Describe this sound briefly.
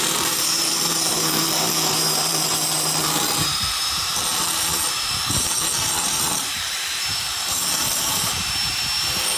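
Angle grinder with an abrasive disc grinding rust off a steel grass-cutting knife blade, running steadily with a high whine as the disc bites the metal.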